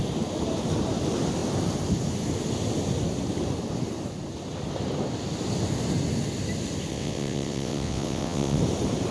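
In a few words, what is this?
ocean waves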